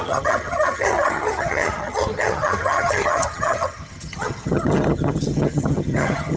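A dog yipping and whining in quick, broken calls while it grips and tugs a jute bite sleeve, with a burst of rough noise about five seconds in.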